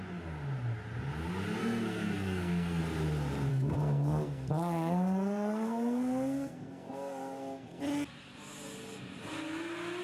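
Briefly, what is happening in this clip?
BMW M3 E36 rally car's straight-six engine driven hard on a tarmac stage. The pitch climbs under full throttle and drops back at each gear change or lift-off, across several short passes with abrupt cuts between them.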